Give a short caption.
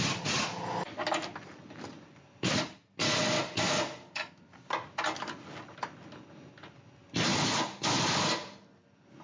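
Pneumatic air tool driving bolts up into the crossmember through a long socket extension.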